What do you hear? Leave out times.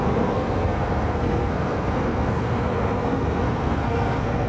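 Shanghai Metro Line 11 train heard from inside the passenger car while running: a steady, loud rumble of wheels on rail and running gear, with a constant hum over it.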